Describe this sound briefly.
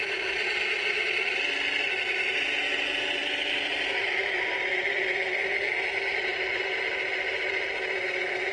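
Scale-model Caterpillar 966 wheel loader's motors and drive running with a steady high-pitched whir while it works.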